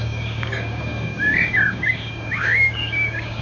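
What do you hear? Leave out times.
Small birds chirping and singing in short bursts of rising and falling notes, over a steady low hum.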